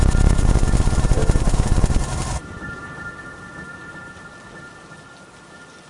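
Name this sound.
thunderstorm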